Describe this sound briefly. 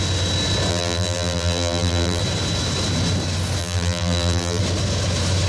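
Diesel locomotives of a loaded coal train passing close by.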